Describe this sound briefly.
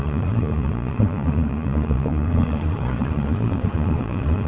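Local electric train running along the line, heard from inside the carriage: a steady low rumble of wheels on rails, with scattered short knocks and clicks.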